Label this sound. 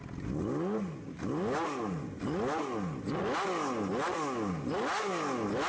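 motorcycle engine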